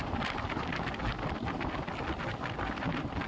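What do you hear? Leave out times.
Running passenger train heard from an open door: steady wind buffeting the microphone over the rumble of the coach, with frequent clicks and knocks from the wheels on the rails.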